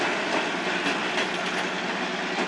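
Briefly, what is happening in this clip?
Ex-DB class 221 (V200.1) diesel-hydraulic locomotive, OSE class 411, running on only one of its two engines as it hauls a passenger train away, with the clatter of coach wheels on the rails.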